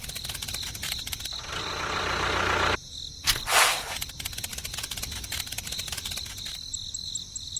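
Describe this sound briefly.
A small electric motor running, with a fast, even ticking, cut off and restarted abruptly a few times.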